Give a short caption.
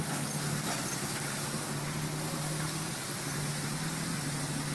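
Engine of a marina boat lift running steadily while it raises a boat out of the water.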